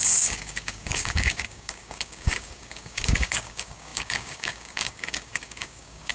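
European badger chewing apples: irregular crisp crunches and clicks, a few a second, thinning out near the end, with a brief hiss just after the start.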